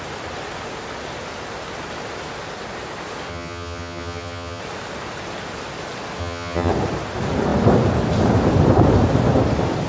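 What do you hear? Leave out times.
Steady heavy rain.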